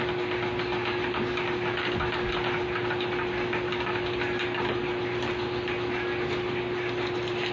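Metal spoon stirring coffee in a glass mug, clinking against the glass in a quick, uneven run of light ticks, over a steady hum.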